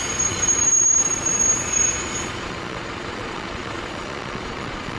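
Electric railcar's wheels squealing on the rails as it rolls slowly round the curve into the terminus, a thin high squeal over the running rumble that is loudest about half a second in. The squeal and rumble die away about two seconds in, leaving a quieter steady hum.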